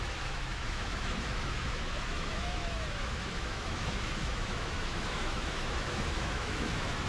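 Steady rushing of water and a rider's body sliding at speed down an enclosed water slide tube.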